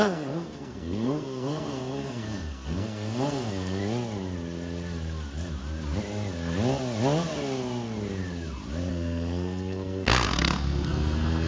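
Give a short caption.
Motorcycle engines revving up and down again and again during stunt riding, mainly the Kawasaki Ninja 636 sport bike.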